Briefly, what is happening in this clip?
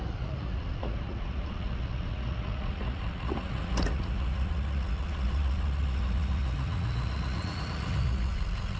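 Ford F-250's 6.0 L Power Stroke V8 turbodiesel running as the truck pushes snow with its plow, its low rumble swelling and easing several times under the changing load.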